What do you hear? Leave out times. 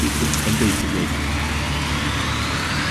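Rain falling over a low, steady drone.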